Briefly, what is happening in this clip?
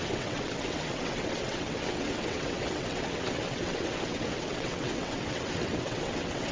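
Niagara Falls' water rushing down in a steady, unbroken roar of white noise, even in level throughout, with no separate splashes or breaks.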